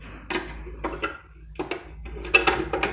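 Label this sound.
bandsaw door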